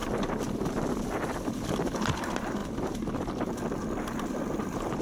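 Wind rushing over the microphone of a camera riding on a bicycle, over the steady rolling noise of tyres on a dirt forest trail. Two sharp knocks about two seconds in, like the bike rattling over a bump or twig.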